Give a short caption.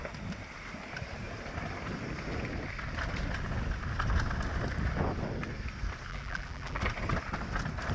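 Wind buffeting the microphone over the rumble and rattle of a mountain bike riding down a rough trail.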